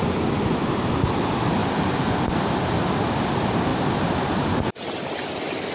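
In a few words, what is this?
river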